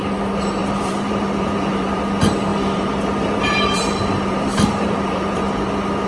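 Vertical turning lathe running, its large chuck table turning a gear blank: a steady low machine hum with a mechanical rumble, a few sharp clicks, and a short high squeal about three and a half seconds in.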